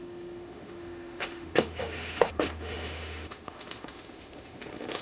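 A small knife slitting the seal on a smartphone box, with several sharp clicks and taps and a short scraping rustle as the blade and the box lid are worked, and one more click near the end.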